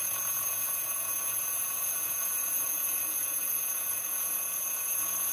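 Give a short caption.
Angle grinder fitted with a core bit boring dry into a granite countertop, running with a steady high whine and grinding.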